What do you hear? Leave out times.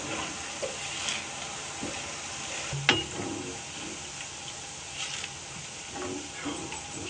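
Boondi (gram-flour batter drops) sizzling as they deep-fry in hot oil in a kadai, with metal spoon and strainer scraping and clinking against the pan.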